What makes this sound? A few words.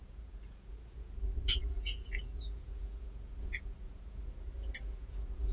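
computer mouse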